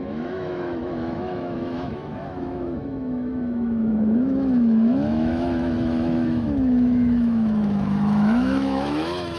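Off-road race buggy's engine running hard as it drives past on a dirt course. Its pitch dips and rises with the throttle and climbs steeply just before the sound cuts off abruptly near the end.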